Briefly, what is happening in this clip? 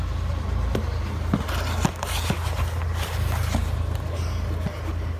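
A steady low hum with scattered sharp clicks and knocks.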